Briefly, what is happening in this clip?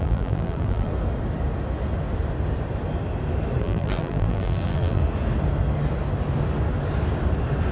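Double-stack intermodal train's loaded well cars rolling past: a steady rumble of steel wheels on the rails.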